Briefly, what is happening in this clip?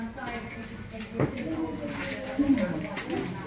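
Other people talking quietly in the background, the voices indistinct.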